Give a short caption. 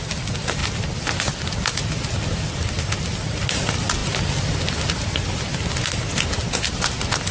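Wood fire crackling in a fireplace: irregular sharp snaps and pops of burning firewood over a steady low rumble of the flames.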